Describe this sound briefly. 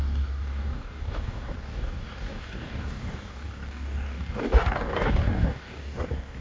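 Wind buffeting the microphone, heard as a low rumble that rises and falls, under a man's voice talking in short stretches.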